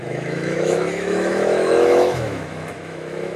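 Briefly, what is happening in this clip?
Ducati motorcycle engine accelerating through the gears.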